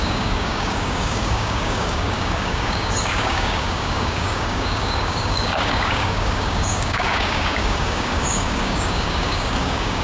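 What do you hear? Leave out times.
Outdoor background: a steady low rumble and hiss.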